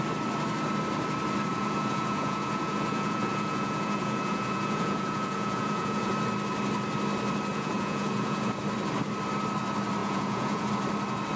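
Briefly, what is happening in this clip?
Helicopter in flight heard from inside the cabin: engine and rotor running steadily, with a constant high whine over a low hum.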